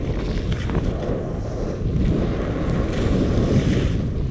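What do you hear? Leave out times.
Wind buffeting the microphone of a camera worn by a skier moving downhill: a steady, loud low rushing and flutter.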